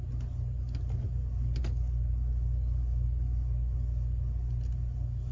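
A steady low hum, with a few faint clicks over it, the clearest about one and a half seconds in.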